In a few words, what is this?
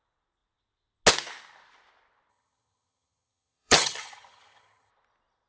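rifle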